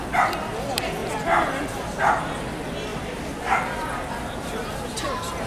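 A dog barking in short, sharp yaps, four times at roughly one-second intervals, over the murmur of voices in a hall.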